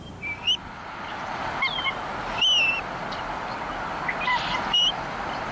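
Bald eagle calling: a series of short, high, squeaky chirps that bend in pitch, over a soft steady hiss.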